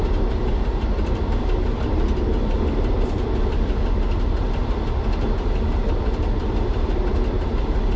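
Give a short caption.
An MVTV-2 overhead-line maintenance railcar's diesel engine running steadily, with train running noise.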